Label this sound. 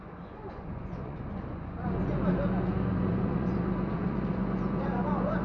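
crane truck engine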